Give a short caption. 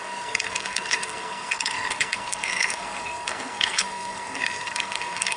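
Screwdriver turning screws into the plastic bottom cover of a turntable.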